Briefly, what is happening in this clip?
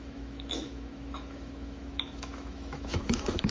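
Handling noise: irregular clicks, knocks and crinkles, bunched in a few flurries, over a faint steady hum.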